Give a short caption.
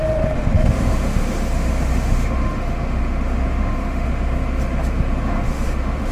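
Tractor engine running steadily under load, pulling a mounted plough that has just been dropped into the ground to cut a light marking furrow.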